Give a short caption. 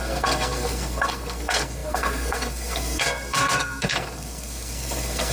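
Wooden spatula scraping the bottom of a cast iron skillet over a low sizzle of red wine, deglazing the pan to loosen the browned bits from the meat, onions and mushrooms.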